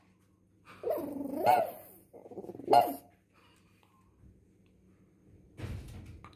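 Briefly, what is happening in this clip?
Pug barking in short, separate bursts.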